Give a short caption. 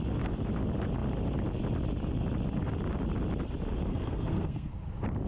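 Loud wind rushing and buffeting over the microphone of a road bike descending at speed.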